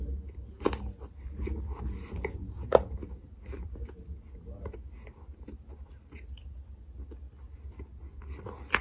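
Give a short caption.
Compacted cornstarch chunks being chewed and crumbled between the fingers: soft crunching and chewing, broken by a handful of sharp, crisp snaps.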